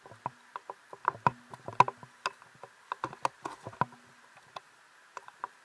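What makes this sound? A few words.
footsteps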